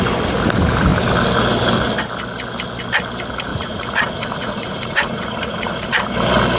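Clock-like ticking: a low steady hiss, then from about two seconds in rapid light ticks, about five a second, with a louder tick once a second, four times.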